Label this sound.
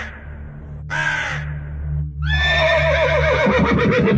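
horse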